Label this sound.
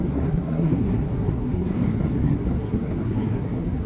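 wind noise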